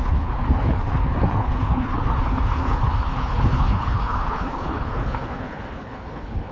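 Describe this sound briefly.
Wind rushing over the microphone and tyre noise from riding an electric unicycle on asphalt.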